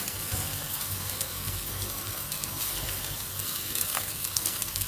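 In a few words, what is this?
sizzling chicken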